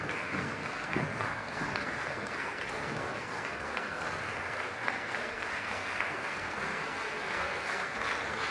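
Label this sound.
applause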